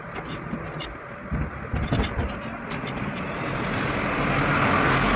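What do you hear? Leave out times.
A road vehicle going by.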